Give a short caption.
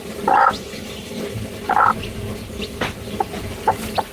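Broody bantam hen sitting over her newly hatched chicks, clucking.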